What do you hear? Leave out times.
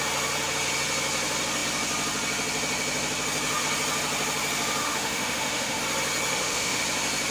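Large vertical band saw running steadily, a continuous machine drone with several held tones, as a wooden plank is fed through it and sawn along its length.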